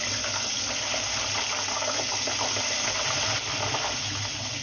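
Pork skin deep-frying in a pot of hot oil: a steady sizzle with many small crackles and pops, easing a little near the end.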